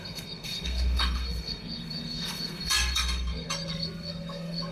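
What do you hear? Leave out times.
Metal clinks as a roast chicken on its hook is set down on a metal serving tray.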